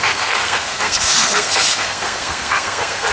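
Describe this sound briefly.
A German Shepherd panting and snapping at the water jet of a small lawn sprinkler, with splashing over the faint, steady hiss of spraying water.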